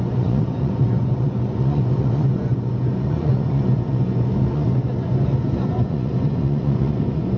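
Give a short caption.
Steady cabin noise of an MD-80 airliner climbing after takeoff: the drone of its rear-mounted Pratt & Whitney JT8D turbofans at climb power and the rush of air past the fuselage, heard from inside the cabin, with a constant low hum.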